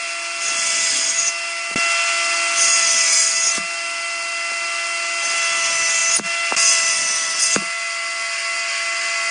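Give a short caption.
An electric power tool running with a steady high motor whine.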